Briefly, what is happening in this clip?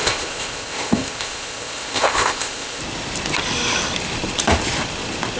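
Italian greyhound rolling and wriggling on her back on carpet while wrestling a plush toy: scattered soft scuffs, rustles and taps of fur and paws on carpet.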